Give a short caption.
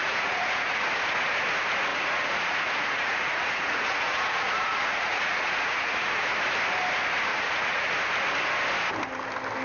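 Large crowd applauding steadily.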